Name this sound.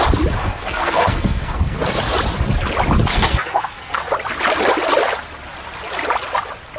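wind and water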